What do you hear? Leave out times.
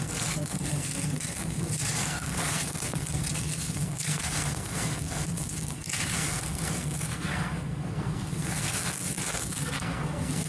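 Dry, dusty, grainy sand-cement powder with small lumps being poured and sifted through bare hands and crumbled: repeated sandy hissing swells as it streams down, with small crackles as lumps break.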